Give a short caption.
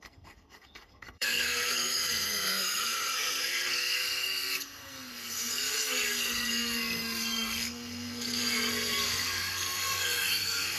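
Construction-site work noise.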